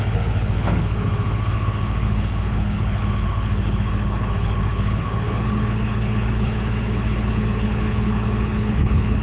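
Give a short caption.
Tadano GR300XL-1 rough-terrain crane's Cummins QSB5.9 turbodiesel engine running steadily.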